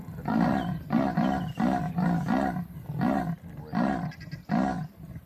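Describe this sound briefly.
Leopard calling.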